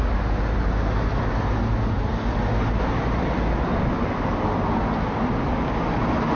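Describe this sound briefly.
Road traffic.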